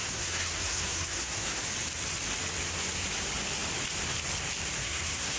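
Steady, loud rushing noise, even across the range like falling water or wind on a phone microphone, with a low hum that fades after about a second and a half.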